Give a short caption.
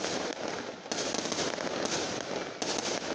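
Aerial fireworks display.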